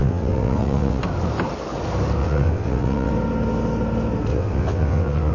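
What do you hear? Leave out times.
Sailing yacht's inboard diesel engine revved up in gear to throw a hard burst of prop wash against the turned rudder, kicking the stern sideways.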